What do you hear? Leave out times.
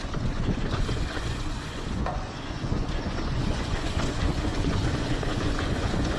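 Wind buffeting the microphone of a handlebar-mounted camera on a mountain bike riding fast down a dirt singletrack, over a steady rumble and rattle of tyres and bike on the rough trail.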